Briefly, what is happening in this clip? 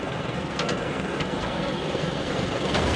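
Farm tractor engine running steadily as it tows a grain wagon, with a few brief sharp clanks and rattles.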